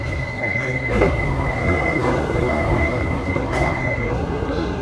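Metro train door warning beeps as the doors open: four high beeps about a second apart over a fainter steady tone, ending near the end, with a knock about a second in.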